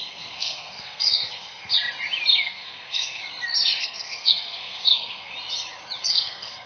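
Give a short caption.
A woodland chorus of songbirds.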